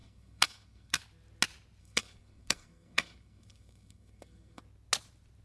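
A hatchet chopping firewood on a tree stump. Seven sharp chops come evenly at about two a second, and after a pause of about two seconds there is one more chop.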